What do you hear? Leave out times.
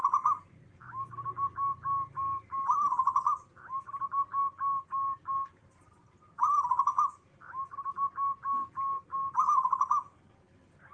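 Zebra doves (perkutut) cooing: repeated phrases, each opening with a louder note and running on into a fast string of short staccato coos. The phrases come at two slightly different pitches that alternate, two birds answering each other.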